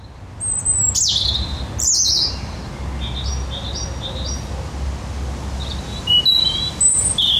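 European robin singing: phrases of high, thin whistles and trills, one sliding steeply down. The loudest phrases come about a half to one and a half seconds in and again near the end, with softer short notes between them.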